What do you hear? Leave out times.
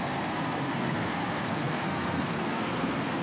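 AV-8B Harrier II's Pegasus vectored-thrust turbofan running at high power as the jet hovers and descends for a vertical landing: a steady, even jet roar.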